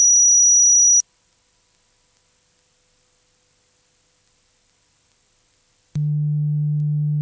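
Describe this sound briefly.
Broadcast line-up test tones played over colour bars.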